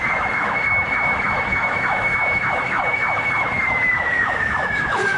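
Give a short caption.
Scania fire truck pulling out with its diesel engine running.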